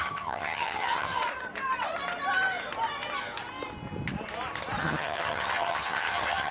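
Spectators at a youth baseball game shouting and cheering, many voices overlapping, with one long held shout at the start. A sharp crack comes just after the start as the bat meets the ball, and another sharp smack about three and a half seconds in as the throw reaches the first baseman's glove.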